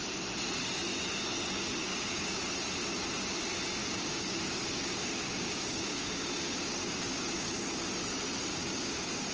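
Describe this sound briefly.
GEnx-2B turbofan engines of a Boeing 747-8F freighter running at taxi power as it rolls past.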